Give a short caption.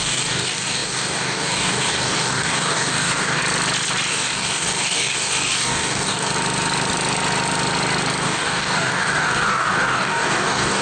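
Gravely Commercial 12 two-wheel walk-behind tractor running steadily under load, its 30-inch brush-hog mower cutting through brush and weeds.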